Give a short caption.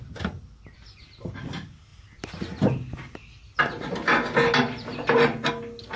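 Steel safety chains being handled and hooked onto a fifth-wheel hitch.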